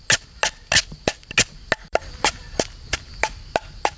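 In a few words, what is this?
knife chopping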